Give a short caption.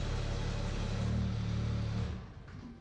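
A truck door shuts.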